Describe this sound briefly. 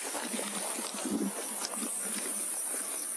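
A chorus of crickets chirring steadily and high-pitched.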